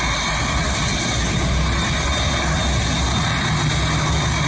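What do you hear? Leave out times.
Jet engines of a Boeing 787 airliner running loud and steady, a thin high whine held over the low rumble.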